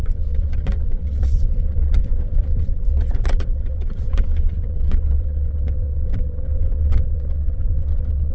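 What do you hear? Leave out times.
A vehicle drives over a rough road: a steady low rumble with frequent rattles and knocks.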